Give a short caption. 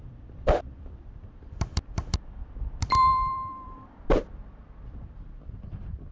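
Sharp close clicks and knocks: one knock.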